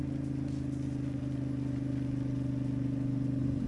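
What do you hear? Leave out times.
Yamaha Ténéré 700's parallel-twin engine heard from the moving bike.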